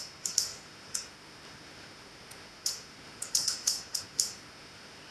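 Small push buttons on a Witblox button block clicking as they are pressed, a dozen or so sharp clicks in uneven groups, with a quick run of six about halfway through.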